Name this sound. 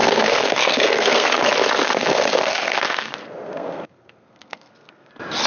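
crushed vegetables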